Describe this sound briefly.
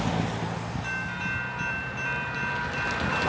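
Cars driving over a railway level crossing, their tyre and engine noise swelling as each one passes.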